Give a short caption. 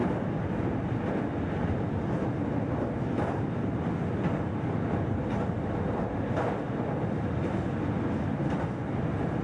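Meitetsu 3100 series electric train at speed, heard inside motor car Mo 3212.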